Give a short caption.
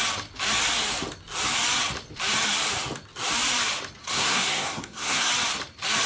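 Domestic knitting machine carriage being pushed back and forth across the metal needle bed, knitting one row with each pass.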